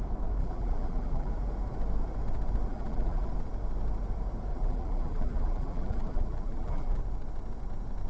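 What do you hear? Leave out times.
Road and engine noise of a moving car heard from inside the cabin: a steady low rumble with a haze of tyre noise on top.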